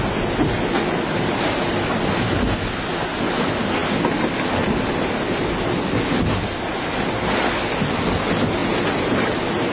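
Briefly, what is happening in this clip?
Wind buffeting the microphone over rushing water and bow spray as a Class40 racing yacht drives hard through rough seas.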